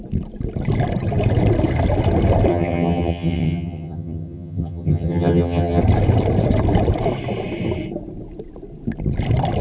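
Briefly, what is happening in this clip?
Scuba diver breathing through a regulator underwater, heard through a GoPro housing.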